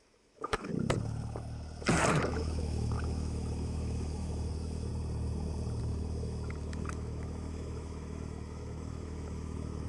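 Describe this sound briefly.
Boat motor heard underwater through the hull and water.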